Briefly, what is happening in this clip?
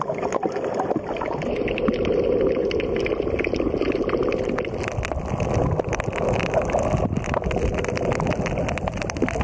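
Muffled underwater sound picked up by a camera under water: water gurgling and sloshing around it.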